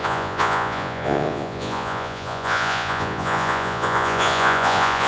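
Table tennis ball clicking off rubber paddles and the table in a rally, a handful of sharp knocks at uneven spacing.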